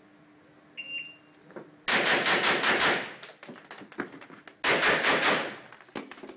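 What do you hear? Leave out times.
Pistol fired in strings of several rapid shots.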